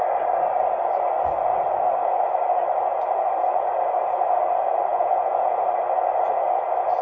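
Steady mid-pitched static hiss from a CB radio receiver's speaker: an open channel with no voice coming through.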